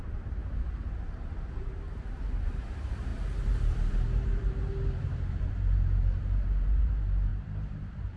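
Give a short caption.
Street traffic.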